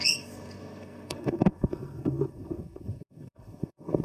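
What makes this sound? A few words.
lory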